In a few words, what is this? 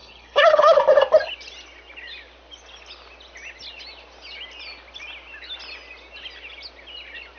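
turkey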